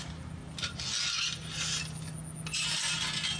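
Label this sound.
tree climbing device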